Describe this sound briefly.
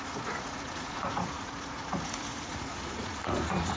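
Chopped squash frying in a stainless steel pot with a steady, quiet sizzle as chopped tomatoes go in. A few light clicks.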